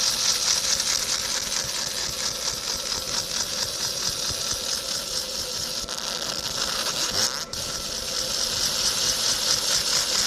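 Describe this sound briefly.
50W fiber laser marking machine cutting through a thin metal sheet: a loud, high-pitched, steady crackling buzz as the pulsed beam ablates the metal.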